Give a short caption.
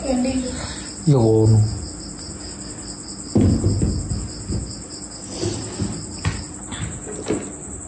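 Crickets trilling steadily: one continuous high trill.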